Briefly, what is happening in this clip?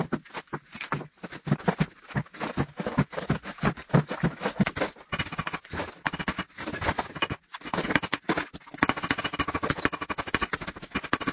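Bricks being knocked loose from a low brick wall and tossed into a wheelbarrow: a long run of repeated sharp knocks, cracks and clatter of brick on brick.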